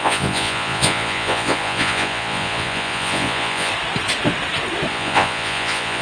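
A few light, scattered clicks and taps over a low background hum, the sharpest one about five seconds in.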